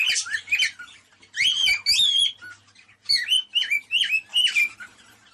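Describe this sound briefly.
Cockatiels chirping and whistling in short, quick phrases with brief pauses.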